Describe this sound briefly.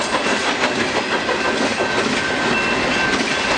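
Freight train cars, autoracks among them, rolling past on steel wheels: a steady loud rumble with clickety-clack over the rail joints. A thin high ringing tone comes and goes through it.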